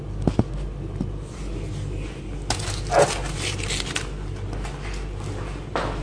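Aluminium foil crinkling as it is pressed and folded over the rim of a baking dish, in a cluster of rustles about three seconds in, with a few light knocks before it.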